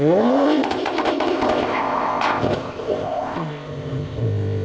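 Tuned car engine revved hard: the pitch climbs steeply, holds high for a second or so with rapid crackling pops from the exhaust, crackles again briefly, then falls back to a lower note near the end.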